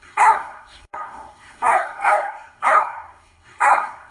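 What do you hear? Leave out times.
Yorkshire terrier barking: sharp, high barks in quick runs of two or three, again and again without a break.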